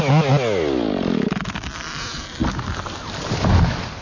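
Stihl 500i chainsaw wavering at high revs, then winding down with a falling pitch as the cut ends. The felled walnut tree then comes down through its limbs with snapping and crackling, and its forks hit the ground in heavy thuds near the end.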